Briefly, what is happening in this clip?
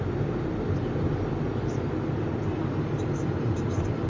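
Steady engine and road noise inside a car's cabin as it drives in slow city traffic.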